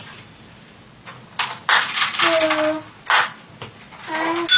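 Two sharp clacks about a second and a half apart, with rustling and handling noise between them. Near the end a young child vocalizes briefly without words.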